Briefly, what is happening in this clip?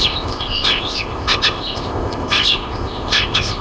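Eurasian tree sparrows chirping: many short, high chirps in quick runs.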